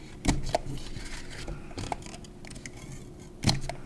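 Fast Fuse adhesive applicator being run along cardstock tabs: a faint scratchy rasp with a few sharp clicks, two about half a second in and one near the end.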